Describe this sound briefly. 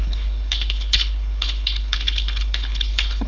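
Typing on a computer keyboard: about a dozen quick, irregular keystrokes spelling out one word, over a steady low electrical hum.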